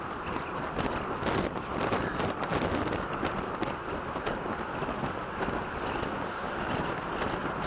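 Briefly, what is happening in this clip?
Heavy wind noise on the microphone of a camera moving at bicycle-racing speed, steady and loud, with a few sharp clicks scattered through it.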